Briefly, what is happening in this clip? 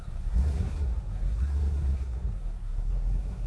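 Late-1940s DeSoto sedan's engine running with a deep, steady rumble just after a hard start.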